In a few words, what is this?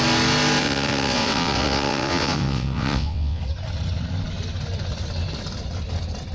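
car engine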